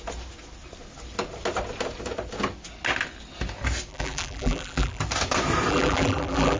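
Light clicks and knocks of work on a Brother DCP-1512 laser printer's plastic casing: faint ticks as a screwdriver turns out a rear screw, then a sharper click about three seconds in and scattered plastic knocks as the scanner unit is lifted.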